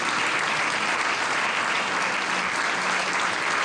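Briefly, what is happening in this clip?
Audience applauding steadily: a dense, even clapping that keeps up without a break.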